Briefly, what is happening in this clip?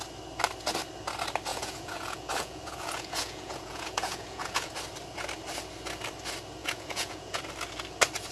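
Scissors cutting through heavy-duty cardstock, a long run of short, irregular snips, each close of the blades a sharp click.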